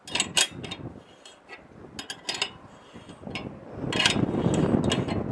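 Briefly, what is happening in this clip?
Scattered clicks.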